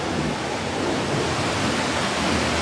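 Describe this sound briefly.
Stream water rushing and cascading down smooth rock slabs.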